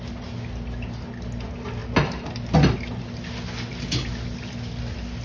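A few short, light knocks of kitchenware being handled, about two, two and a half and four seconds in, over a steady low hum.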